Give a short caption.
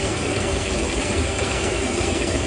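Water trickling and splashing steadily down an artificial rock waterfall fountain.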